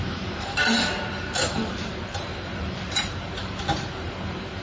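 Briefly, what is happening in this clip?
Small metallic clicks and taps of a hex key working the saddle height screws of a guitar's tremolo bridge, about six irregular ticks.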